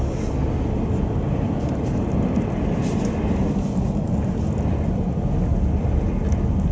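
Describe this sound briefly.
Steady low rumble of vehicle engine and tyre noise on a snow-covered road, with a few faint ticks.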